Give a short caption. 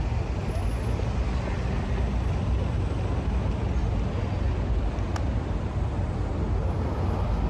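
Steady city traffic noise, a low even rumble of road vehicles.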